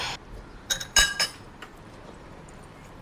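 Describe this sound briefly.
Metal spoons clinking against ceramic bowls and dishes while eating.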